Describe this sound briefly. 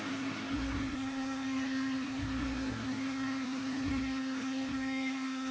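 Angle grinder with a drill-chuck adapter running steadily at speed with a strong, even hum, while sandpaper is pressed against the wooden drum spinning in its chuck.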